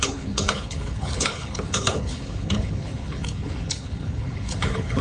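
Metal spoon and fork clicking and scraping against a ceramic plate as rice is gathered up, in irregular sharp clinks over a steady low hum.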